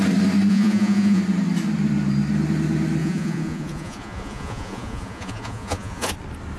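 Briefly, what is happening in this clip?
Maserati coupe V8s starting up, each with its instrument-cluster chimes.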